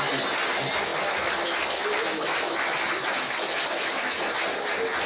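Audience applauding steadily, with a few voices faintly mixed in.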